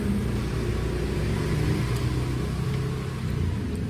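A motor vehicle engine running with a steady low drone.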